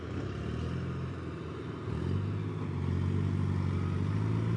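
Diesel engine of a Mahindra Novo 605 tractor running a Bull backhoe loader. It holds a steady note that gets louder about two seconds in.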